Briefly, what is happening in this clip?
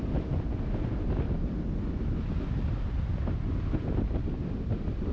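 Steady wind noise on the microphone over the wash of sea water, heavy in the low end, with no engine or voice.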